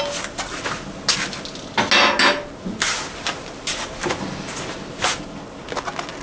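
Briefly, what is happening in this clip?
Kitchen handling sounds.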